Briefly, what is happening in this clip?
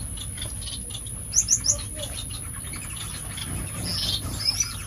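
Small aviary birds, finches and Bourke's parakeets, chirping: many short, high chirps scattered throughout.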